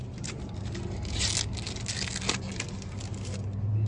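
Foil trading-card pack wrapper crinkling and being torn open by hand, loudest about one and a half seconds in, with a sharp rip about a second later.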